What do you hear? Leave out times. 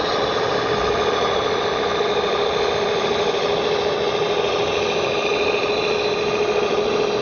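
Hydraulic pump and electric motors of a 1/14-scale Liebherr 960 RC excavator whining, several tones rising and falling in pitch as the boom and bucket move.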